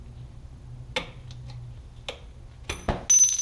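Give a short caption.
Metal hand tools and parts being handled while a motorcycle foot peg is fitted.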